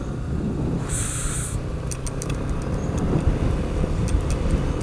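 Yamaha NMAX scooter on the move: its single-cylinder engine and wind buffeting the helmet microphone make an uneven low rumble that grows louder, with a short hiss about a second in.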